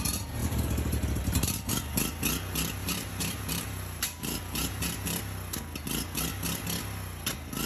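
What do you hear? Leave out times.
Small air-cooled twin-cylinder engine running on a test bench, its revs rising and falling as the throttle is worked by hand.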